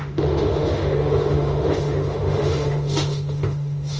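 Steady low hum of room noise, with a faint click about three seconds in.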